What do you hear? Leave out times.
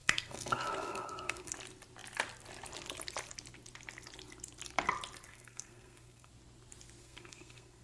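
Fork stirring and twirling fettuccine in creamy Alfredo sauce in a glass bowl: scattered wet, sticky clicks and squelches, a few of them sharper.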